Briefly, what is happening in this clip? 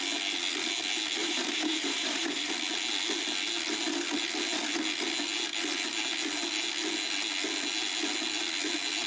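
Hamann Delta mechanical calculator cranked by hand through an automatic division, a continuous, very loud clatter from the crank's ratchet, which lets the crank turn without turning the electric motor.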